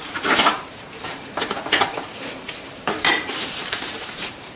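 Plastic dough scraper cutting through a ball of dough and knocking against the countertop: a few short scrapes and taps, the sharpest about three seconds in.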